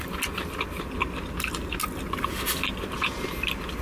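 Close-up chewing of a mouthful of buttered corn kernels, with irregular short mouth clicks.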